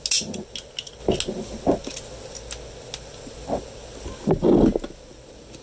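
Antique Yale & Towne lion-face lever padlock being worked by hand: a sharp metallic click early on as the brass shackle is pushed shut, then a few faint clicks of the key in the lock. About four and a half seconds in comes a duller clunk and rattle of the lock and key ring being handled.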